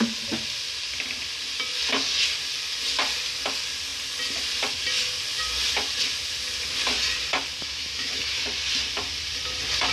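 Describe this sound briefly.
Mixed vegetables sizzling as they sauté in a steel pot, a steady hiss.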